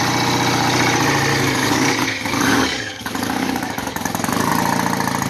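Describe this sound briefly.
1967 BSA Thunderbolt's 650 cc parallel-twin engine being cold-started with the carburettor tickled: two brief knocks.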